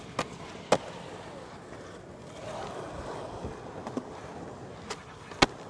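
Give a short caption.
Skateboard wheels rolling over concrete and asphalt, broken by sharp clacks of the board's tail popping and the board landing.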